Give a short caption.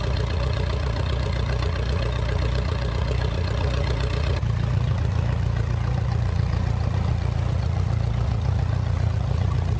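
A de Havilland Tiger Moth's four-cylinder Gipsy Major engine idling steadily with the propeller turning.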